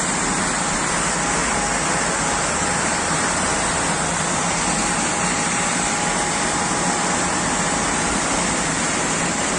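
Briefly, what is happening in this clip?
Steady rushing noise of bulk washed salt pouring from a ship loader's chute onto a heap in a ship's hold, with the loading machinery running under it as a faint steady tone.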